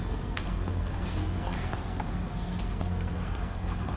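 Footsteps on a paved street, about two a second, over a steady low hum.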